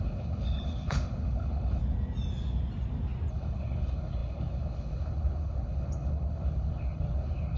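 A golf iron striking the ball once, about a second in: a single sharp click of a short shot played from the rough under trees. Faint bird calls come and go over a steady low background rumble.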